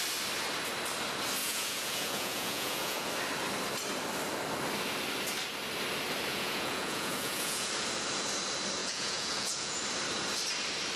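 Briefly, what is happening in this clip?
Automatic bag-filling and sewing packing line running: a steady machine din with frequent clicks and knocks from its clamps and moving parts.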